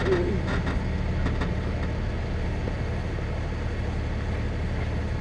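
Vehicle engine idling steadily with an even low hum.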